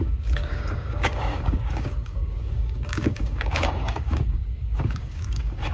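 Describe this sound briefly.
Clear plastic photocard pocket sleeves in a ring binder crinkling and rustling as pages are turned and handled. The rustles come in an irregular run of short swishes.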